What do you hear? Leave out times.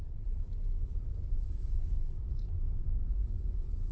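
Steady low rumble of a car driving along a narrow mountain road, heard from inside the cabin: engine and tyre noise.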